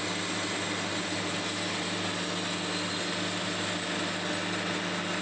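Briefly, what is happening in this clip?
Wood-Mizer LT70 Super Wide bandsaw mill running steadily, its band blade sawing through a paulownia log.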